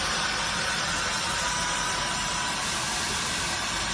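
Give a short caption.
Automatic in-line PCB depaneling router running: a steady hiss with a faint high whine, from the router spindle and machine working over a panel of circuit boards.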